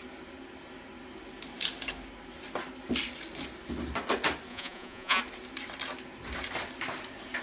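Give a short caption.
A kitchen knife peeling an onion: short, crisp scrapes and crackles as the dry papery skin is cut and pulled away. They come at irregular intervals.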